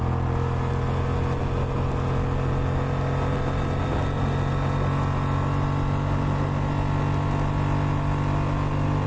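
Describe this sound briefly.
Honda RC51 sport bike's V-twin engine running under way, heard from on the bike.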